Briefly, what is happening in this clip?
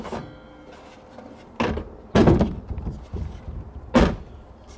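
Compact jobsite table saw running and cutting through a plywood drawer box.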